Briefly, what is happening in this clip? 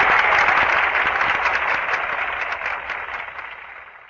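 Crowd applauding, fading away so that single claps stand out.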